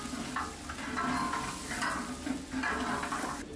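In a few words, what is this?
frying meat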